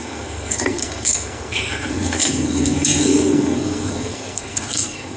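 Small metal jeweller's hand tools, such as long tweezers, clinking against each other and the bench as they are handled: a scattered series of sharp clinks.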